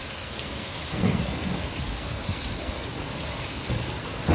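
Heavy hurricane rain pouring steadily. There is a dull low thud about a second in and a loud, sudden deep boom near the end.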